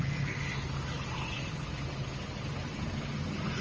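Car engine idling steadily, heard as a low, even hum.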